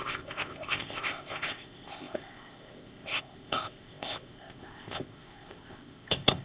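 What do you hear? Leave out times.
A metal spatula scraping and stirring food in a wok, in short irregular strokes over a faint sizzle.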